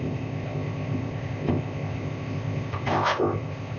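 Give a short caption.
Steady low hum with a few light knocks of a milk carton and mug on a kitchen counter as milk is poured.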